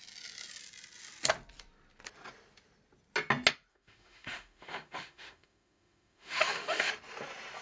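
A steel rule knocking a few times against a mitre saw's metal fence, then scraping along it near the end.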